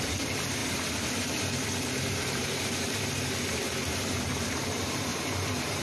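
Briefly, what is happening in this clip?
Masala-coated trout deep-frying in hot oil in a wok over a gas burner: a steady, unbroken sizzle with a low rush beneath it.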